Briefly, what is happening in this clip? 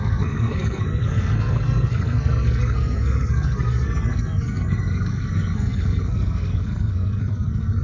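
Helicopter running overhead: a steady, loud low rumble that keeps an even pitch.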